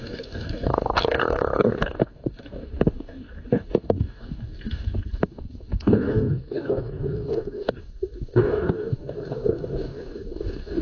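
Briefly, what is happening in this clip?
Underwater sound picked up by a dive camera in its housing: muffled water rush and low rumble with many scattered clicks and knocks, swelling and easing as the freediver moves.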